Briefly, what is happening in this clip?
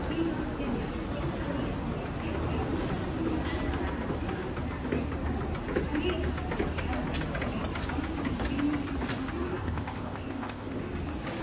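Escalator running with a steady low rumble, under indistinct voices in a large terminal hall.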